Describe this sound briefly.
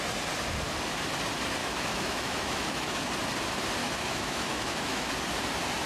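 Steady roar of rushing water from Ganryuji Falls, a tall four-tier waterfall, and its rocky stream.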